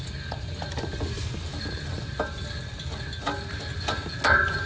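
Screwdriver turning the screw that holds the handle on a steam radiator's brass supply valve: small metallic clicks, then two sharp metal clinks with a brief ring near the end.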